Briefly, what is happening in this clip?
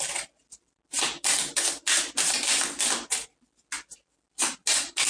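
A deck of fortune-telling cards shuffled by hand: quick runs of dry card slaps and riffles in three spells.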